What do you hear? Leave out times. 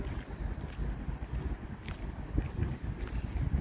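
Wind buffeting the microphone, heard as an uneven low rumble.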